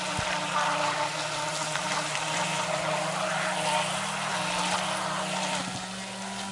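Motors of two small radio-controlled speedboats running at speed across the water, a steady motor hum. The pitch rises slightly about three and a half seconds in, and a second, lower tone joins about five and a half seconds in.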